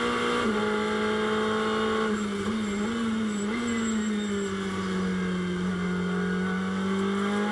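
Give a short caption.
Ferrari 488 GT3's twin-turbocharged V8, heard from inside the cockpit at racing speed. The revs sink and climb slowly through corners, with a few sudden steps in pitch at gear changes.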